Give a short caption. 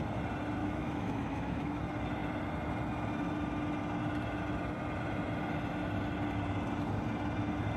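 Electric winch on a tow pickup running steadily as it hauls a motorcycle up a loading ramp.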